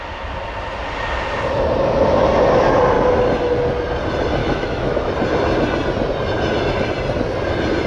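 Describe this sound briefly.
EP20 electric locomotive and its train of passenger coaches passing on the track.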